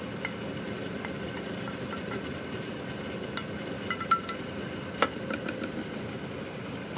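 A wooden spatula scrapes fried rice from a nonstick frying pan into a ceramic bowl, with a few sharp taps and clicks against the pan and bowl, over a steady mechanical hum. Near the end a short voice cuts in loudly.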